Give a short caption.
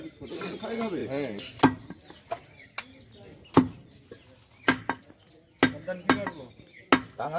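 Heavy butcher's cleaver chopping beef on a wooden log chopping block.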